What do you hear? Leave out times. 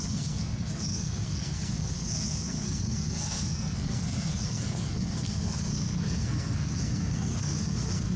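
Outdoor ambience.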